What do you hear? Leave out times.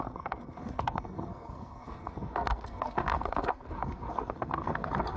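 YT Capra full-suspension mountain bike riding fast down a dirt forest trail: a steady rush of tyres and moving air, with quick clattering and rattling of the bike over roots and bumps.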